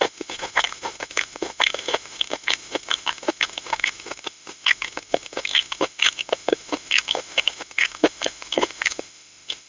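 Close-miked hand-eating of rice and chicken curry: fingers squishing the wet rice and curry together, with chewing and lip smacks, a rapid run of small wet clicks that stops about eight and a half seconds in.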